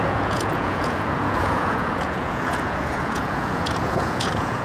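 Street traffic noise: a steady rush of cars on the road, with a few faint clicks.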